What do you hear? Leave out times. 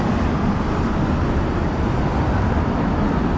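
Steady road traffic on a city street, with the tyre and engine noise of passing vehicles.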